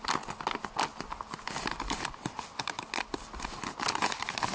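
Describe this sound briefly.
Plastic freeze-dried meal pouch crinkling and crackling in irregular bursts as it is pressed shut along the top and folded over.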